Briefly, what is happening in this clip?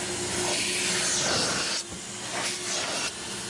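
Aqua Pro Vac carpet extractor running: a steady motor hum under a rushing hiss as its clear upholstery wand sprays and sucks solution from a cloth car seat in slow strokes. The hiss dips briefly a few times between strokes.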